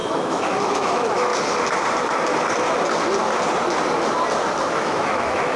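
Table tennis balls clicking off paddles and tables in quick, irregular light knocks, over a steady murmur of voices in a large echoing hall.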